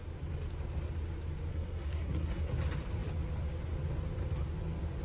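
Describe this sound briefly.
Interior of an Alexander Dennis Enviro400H MMC hybrid double-decker bus on the move: a steady low rumble with a faint whine that drifts in pitch.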